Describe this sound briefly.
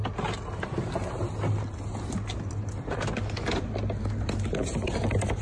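Light metallic jingling and clicking over the low hum of a car engine running.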